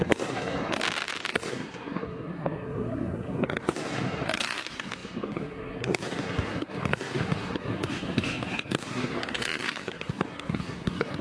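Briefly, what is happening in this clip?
Fireworks going off without pause: a dense jumble of bangs, pops and crackling from many launches.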